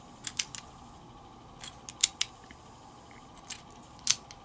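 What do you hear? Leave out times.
Small plastic building bricks clicking and snapping as they are pressed together and handled: irregular sharp clicks at an uneven pace, with a few much louder snaps.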